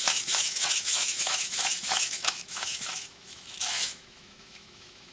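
Hand-twisted pepper mill grinding black peppercorns: a rapid run of dry crackling clicks that stops about three and a half seconds in, with one short burst after.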